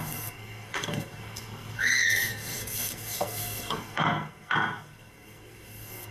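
Wooden rolling pin rolling parotta dough on a stone countertop, a soft rubbing broken by several sharp knocks of wood on stone. A brief high squeak sounds about two seconds in.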